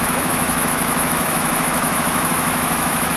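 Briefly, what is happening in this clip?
Steady low hum and rumble of a distant vehicle, even throughout with no build-up.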